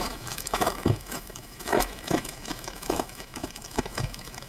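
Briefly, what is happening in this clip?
Foil trading-card pack being ripped open and crinkled.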